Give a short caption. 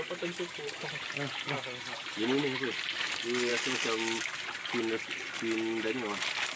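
Shallow creek water trickling and splashing as a dip net is worked through it, with a person's voice talking over it.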